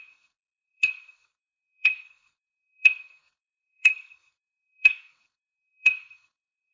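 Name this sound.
ping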